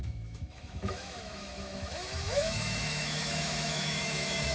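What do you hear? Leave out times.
Cordless drill-driver driving a screw into a chipboard cabinet panel: a few knocks as the bit is set.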